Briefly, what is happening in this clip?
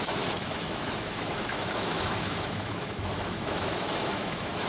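Heavy rain pouring down on a city street, a steady hiss of falling water that swells louder in several surges.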